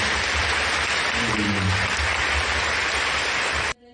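Audience applause: steady, dense clapping that cuts off suddenly just before the end.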